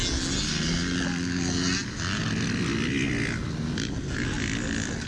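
Dirt bike engines idling while the bikes sit stopped, the pitch shifting slightly about one and a half seconds in.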